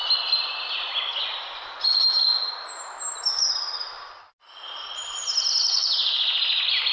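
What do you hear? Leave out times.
Birds chirping and trilling in repeated phrases over a steady background hiss.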